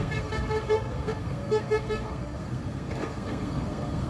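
A vehicle horn tooting in a quick series of short beeps, about six in the first two seconds, over the steady sizzle of a wok of deep-frying oil.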